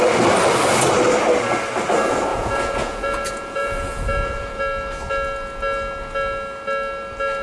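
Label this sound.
train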